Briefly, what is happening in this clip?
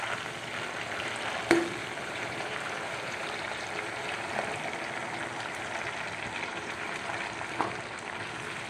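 Cold milk cream (malai) sizzling and bubbling as it melts in a hot kadhai, the first stage of rendering it into ghee.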